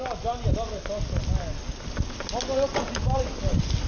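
Mountain bike riding fast over a dirt forest trail: tyre noise with frequent clicks and knocks as the bike rattles over the ground, a few sharper ones about two and a half seconds in. A faint voice is heard in the background.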